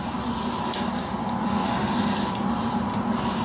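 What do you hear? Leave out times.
Leaf safety razor with Astra Green blades scraping through thick shaving lather on a leg, faint scratchy strokes with a few light clicks.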